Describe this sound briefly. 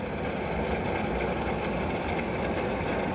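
Jet airliner engines at takeoff thrust during the takeoff roll.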